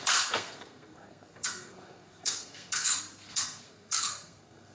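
Steel fencing sabre blades clashing: a quick series of about eight sharp metallic clanks, irregularly spaced, the loudest just after the start.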